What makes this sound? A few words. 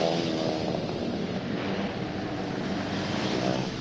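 kart engine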